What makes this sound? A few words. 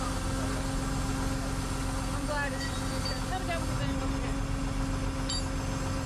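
truck engine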